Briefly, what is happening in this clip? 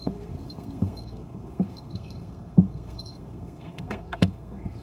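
A puppy and a kitten scuffling and rustling in grass and dirt as they play under a plastic wheelbarrow, with irregular sharp knocks and taps as they bump about.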